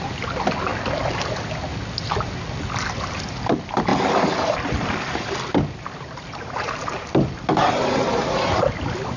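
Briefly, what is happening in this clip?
Canoe paddling in a plastic canoe.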